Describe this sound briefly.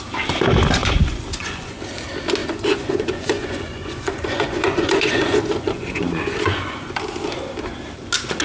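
Light metallic clinks, taps and knocks of gloved hands and a tool working on a motorcycle engine's water pump housing and a small coolant hose.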